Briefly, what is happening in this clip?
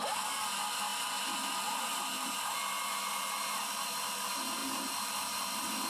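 CNC router spindle with an engraving bit running and cutting into a brass ring.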